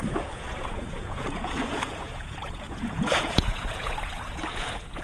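Swimming-pool water sloshing and splashing, churned into waves by a person moving through it, heard close at the water's surface. A sharp knock sounds about three and a half seconds in.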